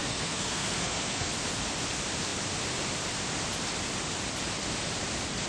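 Steady rush of a fast-flowing river below a dam, an even unbroken noise.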